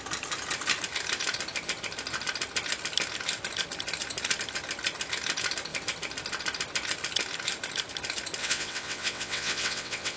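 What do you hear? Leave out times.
Homemade electromagnetic single-piston engine running: its coil-driven piston and flywheel clatter in a rapid, even run of clicks.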